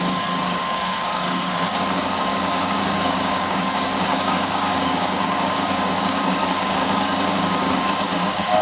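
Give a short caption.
Milling machine running with a face mill taking a facing cut across a small metal casting: a steady motor hum and whine with the rough noise of the cut.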